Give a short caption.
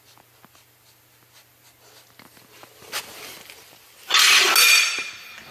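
Mother Labrador shifting on the whelping-box mat as she turns to nose her puppy.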